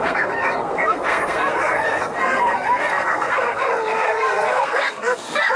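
A pack of tethered sled huskies yelping and whining in chorus, with many short rising and falling cries and one longer drawn-out howl about three and a half seconds in. Near the end the cries turn louder and choppier. All of it sits over a steady rushing noise.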